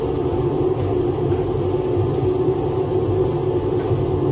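A steady machine hum with a few fixed pitches that does not change at all, like a motor or fan running.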